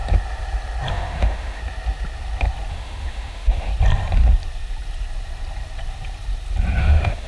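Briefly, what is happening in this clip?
Muffled underwater noise picked up by a GoPro in its housing.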